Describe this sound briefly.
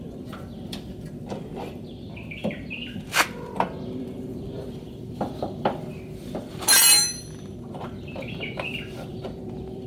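Scattered metallic knocks and clinks of hand work at a car's front wheel hub as the CV joint axle is worked free of the hub.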